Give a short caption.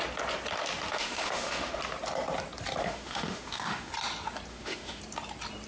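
A husky eating dry food from a food bowl.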